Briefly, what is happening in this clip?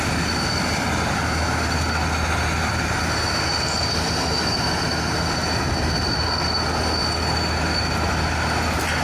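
Aircraft turbine engine running steadily: a constant high whine over a loud low drone, with no change throughout.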